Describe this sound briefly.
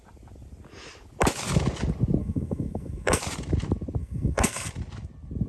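Pistol fired in slow, single aimed shots: six sharp reports.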